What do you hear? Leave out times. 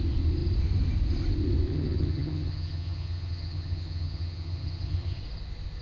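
Steady high-pitched insect chorus of crickets over a low outdoor rumble.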